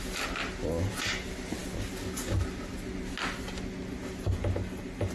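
Bolts being pulled out of a BMW E30 oil pan and its cork gasket and set down on the workbench: scattered light clicks and taps at irregular intervals, over a faint steady hum.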